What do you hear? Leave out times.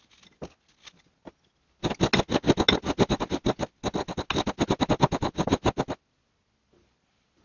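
Dry round biscuits snapped and crushed by hand in a ceramic bowl.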